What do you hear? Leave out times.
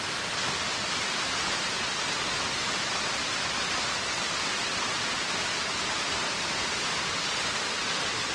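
Small waterfall pouring steadily down a mossy rock face and splashing at its base: a constant, bright hiss of falling water.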